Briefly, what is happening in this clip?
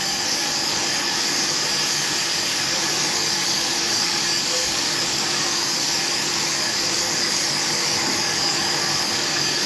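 Large wheel bandsaw for cutting logs, running steadily: an even, high-pitched whine and hiss that does not change.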